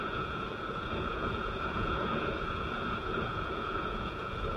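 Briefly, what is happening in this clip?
A vehicle driving steadily on a wet road: a constant rush of engine and tyre noise over a low rumble, with no change in pace.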